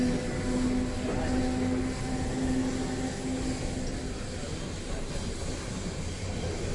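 British Rail Class 317 electric multiple unit running at speed, heard from inside the carriage. A steady electric motor hum fades away about halfway through, leaving the rumble of the wheels on the track.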